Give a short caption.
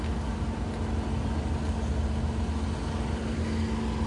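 Diesel railcar set idling at a standstill: its underfloor engines give off a steady, unchanging hum.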